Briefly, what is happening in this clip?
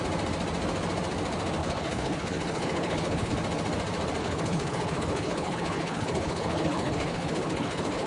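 Multi-head computerized embroidery machine stitching thread into velvet, a loud, steady mechanical clatter of its needle heads.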